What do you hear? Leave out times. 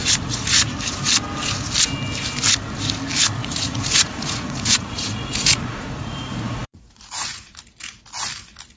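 Slime being squeezed and pressed by hand, a run of crackles and pops.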